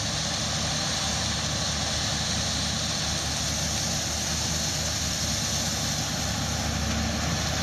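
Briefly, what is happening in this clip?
Claas Lexion combine harvester at work cutting rapeseed: a steady engine drone under a strong, even hiss.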